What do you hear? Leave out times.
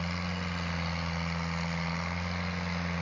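Fiat 315 tractor's diesel engine running hard while pulling a subsoiler about 50 cm deep.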